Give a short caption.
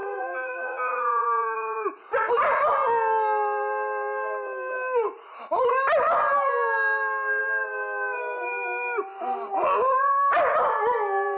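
German shepherd puppy howling.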